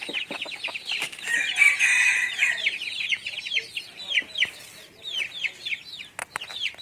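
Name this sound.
rooster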